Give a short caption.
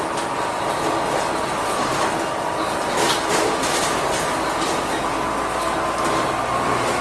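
Volvo B9TL double-decker bus on the move, heard inside the cabin: its six-cylinder diesel engine and road noise run steadily under a thin whine.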